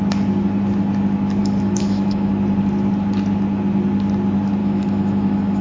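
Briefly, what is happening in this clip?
A steady low electrical hum from a household appliance, with scattered faint sharp clicks of an African grey parrot's beak cracking and husking seeds.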